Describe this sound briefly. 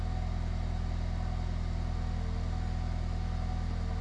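Ford Bronco's 2.3 L EcoBoost turbocharged four-cylinder through its exhaust.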